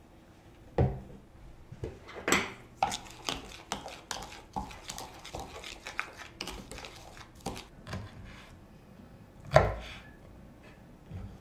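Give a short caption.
A metal spoon stirring and scraping a dry mix in a plastic bowl.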